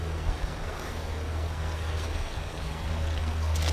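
Shallow creek water running steadily over rocks, with a steady low hum underneath.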